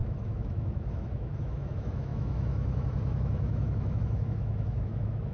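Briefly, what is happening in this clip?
Steady low drone of a Kenworth T680 semi truck's diesel engine and tyre noise heard from inside the cab while cruising at highway speed.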